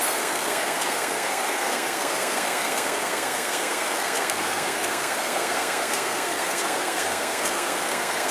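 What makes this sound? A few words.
river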